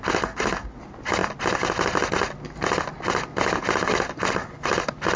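Airsoft rifle firing a dozen or so short, rapid full-auto bursts, with a brief pause about a second in.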